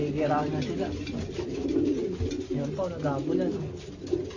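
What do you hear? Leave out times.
Domestic pigeons cooing, several birds overlapping in a steady low chorus: the courtship cooing of newly paired breeding pairs.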